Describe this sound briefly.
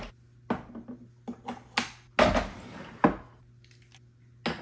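Small makeup items and containers being picked up, set down and shuffled in and on a wooden vanity and its drawers.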